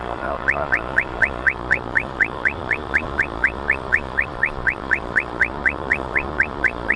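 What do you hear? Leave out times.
Uniden R3 radar detector sounding its Ka-band (34.7 GHz) alert over road noise in the car cabin: a train of short rising chirps.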